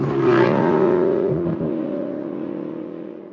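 The 2013 Buick Encore's 1.4-litre turbocharged four-cylinder pulling the car away. It rises to its loudest about half a second in, then holds a steady engine note that fades out.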